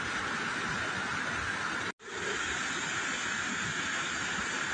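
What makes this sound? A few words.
floodwater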